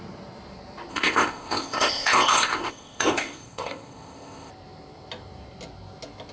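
Metal clatter: several sharp clanks of metal tools and parts knocking together, with a brief ringing, in a burst about a second in, followed by a few light ticks.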